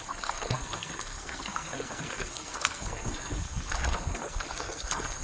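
Paddle strokes and water splashing and dripping around a paddled boat on a shallow creek, with irregular low knocks and rumble that are loudest about halfway through.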